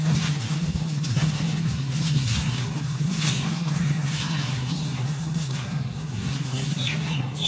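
Dry, dusty lumps of compacted dirt crunching and crumbling in the hands, with irregular crackles as they break and grit falls, over a steady low hum. A bird chirps several times near the end.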